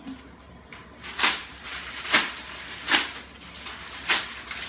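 A brown paper bag being torn apart by hand: four short, sharp rips about a second apart.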